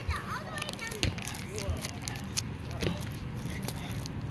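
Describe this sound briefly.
Children's voices calling and playing in the background, with scattered light knocks.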